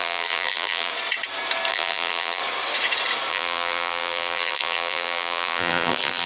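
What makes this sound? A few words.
welder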